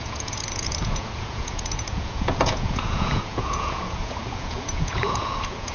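Spinning fishing reel being handled and cranked, its gears giving small, irregular clicks, over a low rumble of wind on the microphone.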